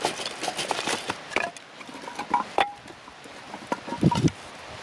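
Split firewood sticks knocking and clacking against each other as they are handled and set down: a run of sharp, irregular wooden knocks.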